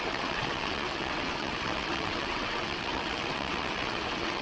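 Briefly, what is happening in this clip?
Stream water rushing steadily.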